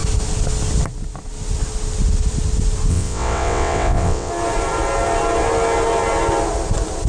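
Air horn of an approaching diesel freight locomotive, heard from down the line, sounding one long chord of several notes for about three and a half seconds, starting about three seconds in.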